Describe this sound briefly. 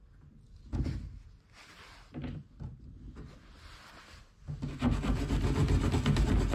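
A few scattered knocks and handling noises.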